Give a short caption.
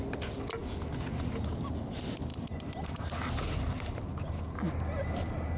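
Four-week-old Newfoundland puppies making small whines and squeaks.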